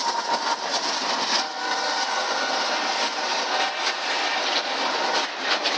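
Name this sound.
freight train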